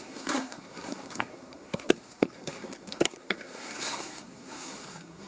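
Footsteps on gravel and dry leaves, with a few sharp knocks of heavy wooden blocks being handled and set down on the ground about one and a half to three seconds in.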